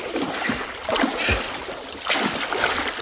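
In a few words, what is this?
splashing water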